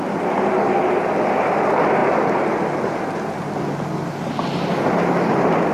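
Street traffic noise: a steady rush of passing vehicles that swells a couple of seconds in and then eases off.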